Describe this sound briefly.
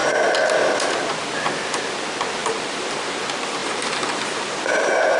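Small screwdriver driving screws into a Dell Inspiron 1420 laptop chassis: light scattered clicks of tool and screws on the metal.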